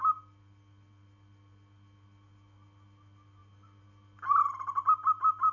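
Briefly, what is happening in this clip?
Zebra dove (perkutut) cooing call.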